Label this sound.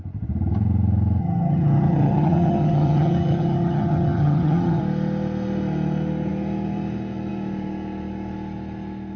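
utv engine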